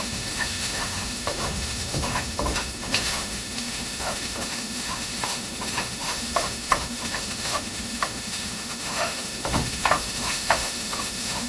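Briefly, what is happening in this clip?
Rice frying in a pan on a gas stove, with a steady sizzle while a spatula stirs it, clicking and scraping against the pan many times.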